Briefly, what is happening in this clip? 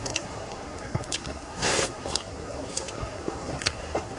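Fingers mixing rice and curry on a steel plate: wet squishing and light scraping, with chewing and a few sharper clicks.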